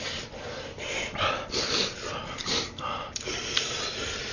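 A man's quick, heavy breaths drawn in and blown out through the mouth, several in a row, as he reels from the heat of spicy Buldak fire noodles.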